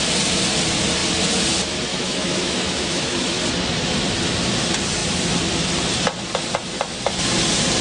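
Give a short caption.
Food sizzling steadily as it cooks.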